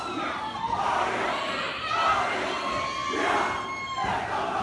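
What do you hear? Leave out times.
Haka performed by a group of high-school football players: many male voices shouting the chant together, with a few sharp impacts, over a cheering crowd in a gymnasium.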